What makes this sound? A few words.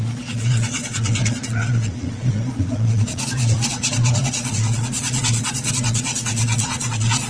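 paintbrush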